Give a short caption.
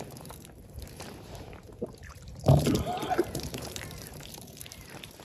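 Close handling noises: intermittent rustling, scuffs and light clicks as a foam tray of raw chicken wings and a jacket are moved about.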